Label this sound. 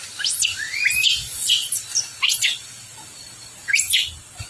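animal call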